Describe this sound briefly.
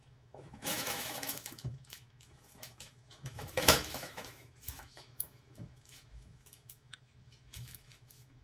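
Hands handling a crocheted yarn toy while its pins are pulled out and a little more fiberfill stuffing is pushed in: scattered light clicks and soft rustles.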